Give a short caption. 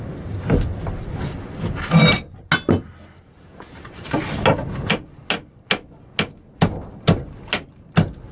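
Blacksmith working hot iron in a leg vise.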